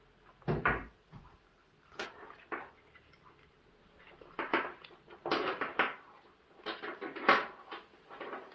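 Handling noises of lamp parts on a tabletop: a lamp socket and round lamp base being knocked, turned over and shifted while the cable is pulled through. A low thump comes about half a second in, then scattered light knocks and rustles, the sharpest near the end.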